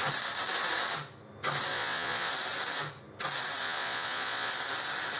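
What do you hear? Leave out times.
MIG welding arc sizzling as a bead is run on steel box section.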